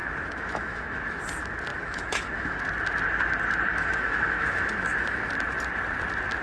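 Six-week-old puppy suckling at its mother's teat: soft, quick smacking clicks, with one sharper click about two seconds in, over a steady hiss.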